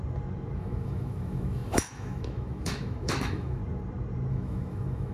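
A Royal Collection BBD306V 5-wood fairway wood strikes a golf ball off a range mat: one sharp crack about two seconds in. Two fainter clicks follow about a second later, over a steady low hum.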